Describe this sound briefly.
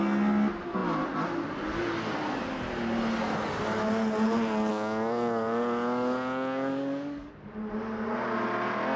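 BMW E30 hillclimb race car with a 3-litre engine run hard. The revs climb and drop sharply with each gear change as the car passes close and pulls away, over several runs.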